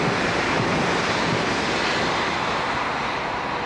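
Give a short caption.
Electric passenger trains running on a multi-track mainline, a steady rumble of wheels on rails.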